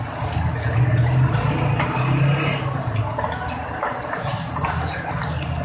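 Kidney masala sizzling as it fries down in an aluminium karahi, near the end of the bhunai when the oil begins to separate, with a spatula scraping through it and knocking against the pan about twice. A steady low hum runs underneath.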